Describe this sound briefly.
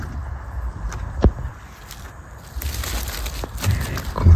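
Footsteps and rustling through dry forest-floor litter.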